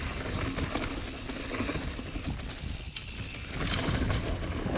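Mountain bike riding down a dirt woodland trail: tyres rumbling over the ground, with scattered clicks and rattles from the bike and wind on the microphone. It grows louder a little over three seconds in.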